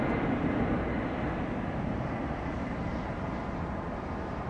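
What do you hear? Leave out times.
Airbus A319-111's twin CFM56 turbofan engines at takeoff thrust during the takeoff roll: a heavy rumble with a high fan whine that glides in pitch as the jet goes past.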